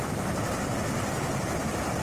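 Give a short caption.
Water falling in a continuous sheet over a long wall into a pool, a steady rushing.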